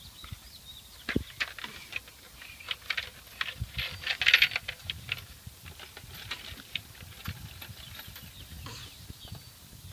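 Toddler bucket swing creaking and clicking at its hooks and ropes as it swings, a scatter of light irregular clicks and knocks that bunch up briefly about three and a half to four and a half seconds in, over a low rumble.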